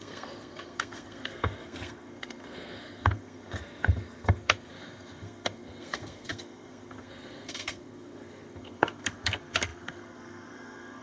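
Irregular clicks and knocks of hard plastic as a Unitra ZRK MK 121 cassette recorder is handled and its cassette door is opened. A faint steady whine sets in near the end as the recorder starts running.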